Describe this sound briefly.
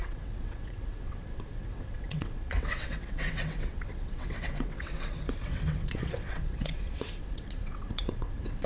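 Metal spoon scraping and clicking against a small plastic cup as soft gelatin is scooped out.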